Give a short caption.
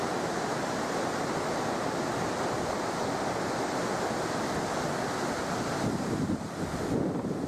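Whitewater rapids of a fast mountain river rushing over rock: a loud, steady rush of water, with some wind buffeting the microphone.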